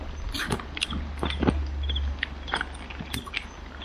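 Metal fork clicking and scraping against grilled clam shells on a paper plate, in a run of short, irregular clicks.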